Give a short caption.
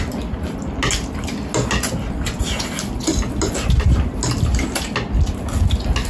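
Metal forks clinking and scraping on plates in short, irregular taps, with slurping of saucy noodles as several people eat fast.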